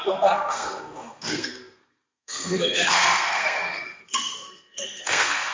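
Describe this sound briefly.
Badminton doubles rally in a large indoor hall: repeated sharp racket hits on the shuttlecock and short shoe squeaks on the court floor, echoing, with players' voices between points.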